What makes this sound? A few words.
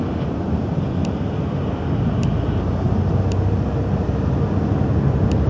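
motor yacht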